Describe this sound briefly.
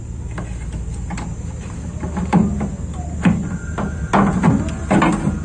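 Irregular clicks and knocks of a microwave oven's control board and casing being handled as the board is fitted back into the chassis.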